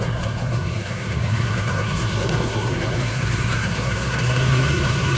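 Small boat's engine running steadily with a low, even note, getting a little louder about two-thirds of the way through.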